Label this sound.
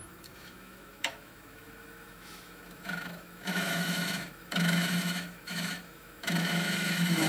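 wood lathe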